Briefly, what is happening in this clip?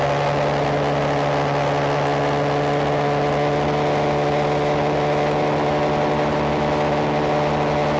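Benelli TNT 125's single-cylinder four-stroke engine and exhaust running at steady throttle while riding. The pitch slowly rises as the bike pulls through a gear.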